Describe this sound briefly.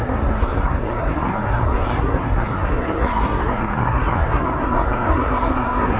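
Distant road traffic, mostly trucks, on the highway below: a steady low rumble and hiss with a faint engine hum.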